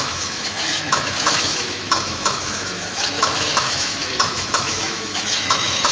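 Steady hiss of a core-cutting machine with sharp metallic clicks and clinks, about one or two a second, as thin steel strips for a transformer core are cut and laid onto the stack.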